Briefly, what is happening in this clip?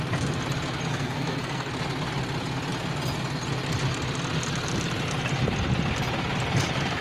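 John Deere 5105 tractor's three-cylinder diesel engine running steadily while pulling a seed drill through the soil, heard close at the rear hitch.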